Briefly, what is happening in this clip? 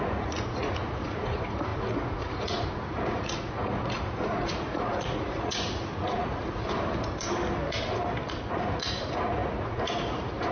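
Close-up eating sounds: wet chewing of cured meat and stir-fried bamboo shoots.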